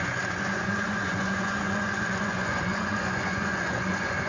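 Electric blender running steadily with a high whine, grinding a spice paste of shallots, garlic, galangal, ginger, turmeric, candlenut and dried chili.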